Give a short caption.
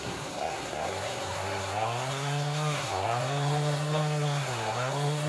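Gasoline chainsaw cutting through a large log, its engine at full throttle with the pitch repeatedly sagging and picking back up as the chain bites into the wood.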